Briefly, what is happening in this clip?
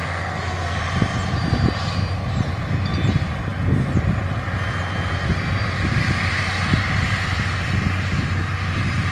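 Tractor engine running steadily, heard from a distance as it pulls a rotary tiller across the field, with uneven low rumbling gusts over the drone.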